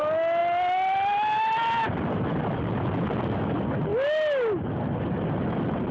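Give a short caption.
Roller coaster ride: steady rushing noise of wind and the train running on the track.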